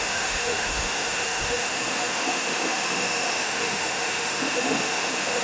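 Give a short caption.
Home-made boring tool running steadily, its cutter taking metal out of a Honda Dio scooter crankcase, with a thin high whine over a steady machine noise.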